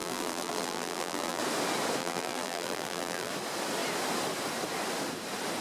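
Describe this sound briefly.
Bridal Veil Falls at Niagara pouring down, heard up close: a loud, steady rush of falling water.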